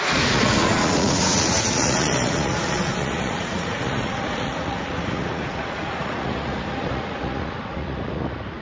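A low-flying business jet passing overhead: its engines make a loud roar, loudest in the first two seconds, that fades steadily as the jet flies away, with a faint whine that slowly falls in pitch.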